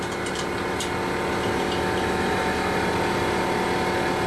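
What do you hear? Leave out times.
Wood lathe switched on with a click.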